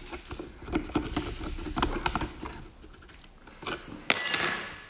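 Knife scraping and clicking against the hard shell of a giant oyster as it is pried open. About four seconds in comes a sudden metallic clatter that rings on briefly.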